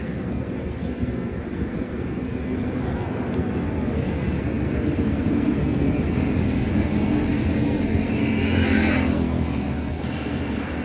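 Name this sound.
road traffic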